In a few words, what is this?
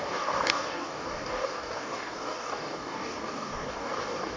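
flood water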